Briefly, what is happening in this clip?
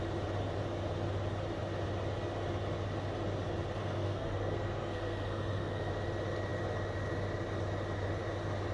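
Heavy diesel engines of a hot-in-place asphalt recycling and paving train running steadily.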